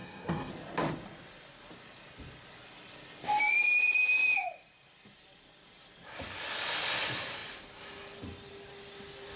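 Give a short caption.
1910 SLM steam rotary snowplough (Leslie patent) letting off steam: surges of steam hissing.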